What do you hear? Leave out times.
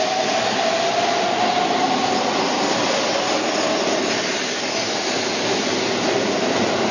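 Keihan 7200-series electric train (set 7201) running out of service past a station platform: steady wheel-on-rail rumble and rush of noise.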